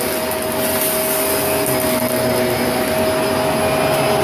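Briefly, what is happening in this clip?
Shark Navigator upright vacuum running with its brush roll on carpet, a steady motor hum and whine. The fine, crunchy dirt it picks up crackles through it in bursts.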